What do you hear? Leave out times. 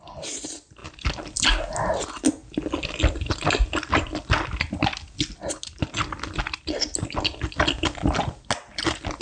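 Close-miked eating sounds: crunchy bites into a deep-fried breaded cheese pork cutlet and wet chewing, with many irregular crunches. Later come mouthfuls of thick udon noodles in creamy sauce.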